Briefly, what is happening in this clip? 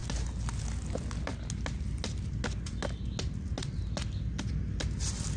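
A blade chopping into green wood.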